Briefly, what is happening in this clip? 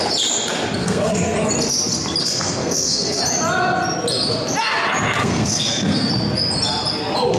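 Indoor basketball game: the ball bouncing on the court with players' indistinct voices and calls, echoing in a large gym hall.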